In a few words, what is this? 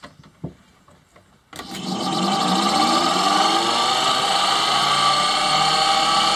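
electric motor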